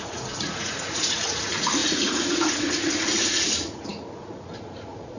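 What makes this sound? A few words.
water tap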